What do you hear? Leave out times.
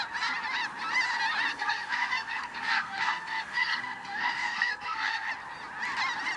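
Snow geese calling: a dense, continuous chorus of many overlapping honks and yelps from a large flock.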